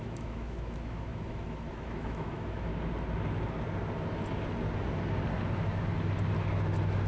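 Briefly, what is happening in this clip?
Steady low outdoor rumble, like distant road traffic.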